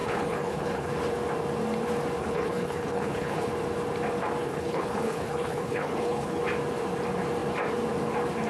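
A steady mechanical hum with one constant mid-pitched tone running through it, and a few faint clicks.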